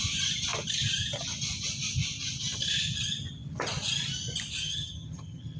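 Tikarol singing: a dense, high chirping chorus that thins out after about five seconds. A few knocks of footsteps on the wooden boardwalk sound under it.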